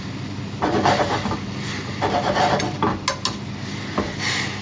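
Prawn pieces being added to and stirred in broth in a hammered aluminium saucepan: soft splashing and scraping, with two sharp metal clinks against the pan a little after three seconds in. A steady low hum runs underneath.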